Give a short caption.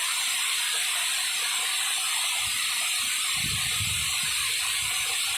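Waterfall plunging into a pool.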